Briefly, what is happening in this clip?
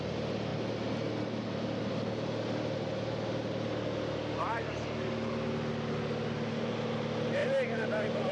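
The steady drone of a small propeller plane's engine and propeller, heard from inside the cabin in flight.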